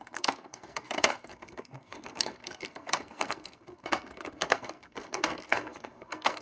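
Thin clear plastic blister tray crackling and clicking as small miniature pieces are pried out of it by hand: many sharp, irregular clicks and crinkles.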